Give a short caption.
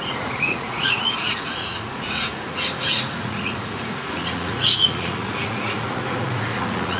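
Rainbow lorikeets screeching: many short, high squawks in quick, irregular succession from the feeding flock.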